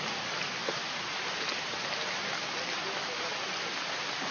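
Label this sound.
rain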